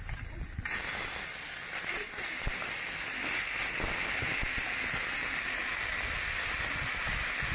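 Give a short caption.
Beef steak sizzling on a hot cast-iron sizzling plate, a steady crackling hiss with a few sharp clicks of tongs on the plate.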